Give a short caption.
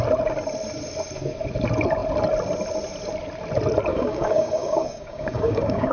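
Scuba breathing heard underwater: a diver's regulator breathing.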